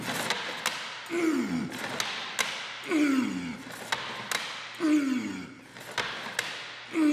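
Repetitions on an Iron Chest Master resistance-band chest device. About every two seconds a short sound slides down in pitch, five times in all, with sharp clicks between, mostly in pairs.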